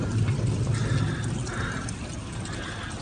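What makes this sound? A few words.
rain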